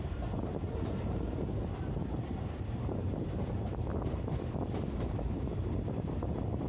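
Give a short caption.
Train running on the track, heard from the open door or window with wind on the microphone and the wheels clattering over the rails.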